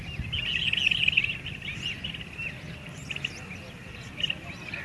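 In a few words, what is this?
bird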